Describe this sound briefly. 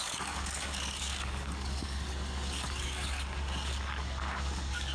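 A Tamiya Super Storm Dragon radio-controlled electric buggy on a modified Hornet-type chassis lapping a dirt track.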